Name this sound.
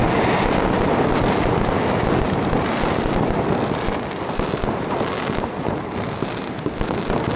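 fireworks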